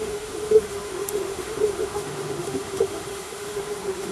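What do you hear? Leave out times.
Underwater scuba breathing through a regulator.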